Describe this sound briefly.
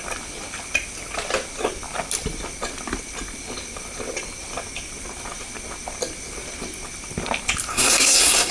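Close-miked chewing and wet mouth sounds of a person eating by hand.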